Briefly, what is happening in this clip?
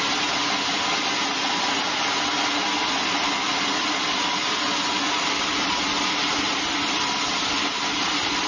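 Large vertical band sawmill running steadily as its blade saws lengthwise through a squared timber.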